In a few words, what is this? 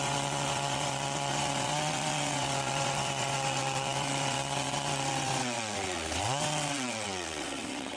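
chainsaw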